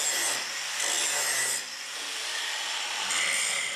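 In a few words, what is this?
angle grinder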